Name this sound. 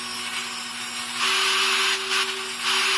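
rotary tool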